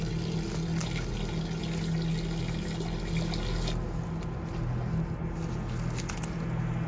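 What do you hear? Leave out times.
A man urinating.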